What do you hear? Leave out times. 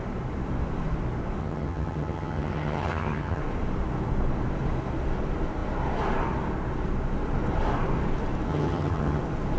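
Car driving on a road: a steady low rumble of engine and tyre noise, with five short whooshes of vehicles passing by.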